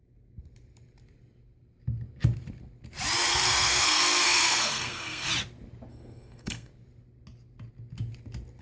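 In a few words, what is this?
cordless screwdriver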